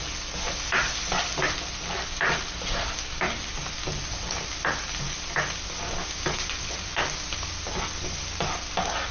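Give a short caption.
Chopped onions, green chillies and ginger-garlic sizzling in oil in a nonstick kadai while a spatula stirs them, scraping and knocking against the pan many times at an uneven pace.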